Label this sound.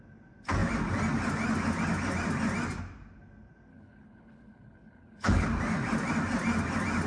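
starter motor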